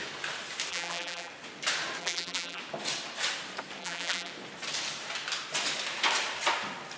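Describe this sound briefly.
Irregular scuffs, slaps and shuffles from several barefoot performers moving about on a hard floor, short sharp noises coming unevenly and overlapping.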